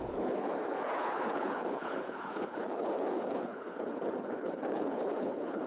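Wind rushing over the microphone, an uneven noise that swells and eases, strongest about a second in.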